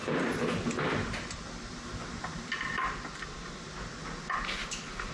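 A handful of light metallic clicks and clinks as aluminum pop rivets are handled and pushed into their holes in the Bridgeport mill motor's housing.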